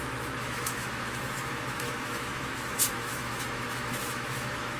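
Steady background hiss and hum with a few soft ticks and one short click about three seconds in, from artificial flowers being handled and their stems pushed into a foam ball.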